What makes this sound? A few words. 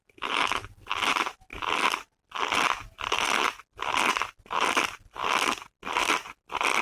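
fingernail scratching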